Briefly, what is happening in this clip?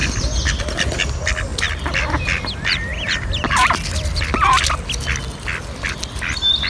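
Mallard hen and ducklings pecking at seed: a rapid, irregular patter of bill clicks and taps on grain, in a hand and on the ground, with high thin peeps from the ducklings now and then.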